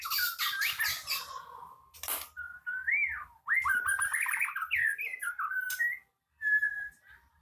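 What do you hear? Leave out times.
White-rumped shama singing in bouts.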